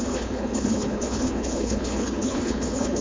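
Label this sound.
spray can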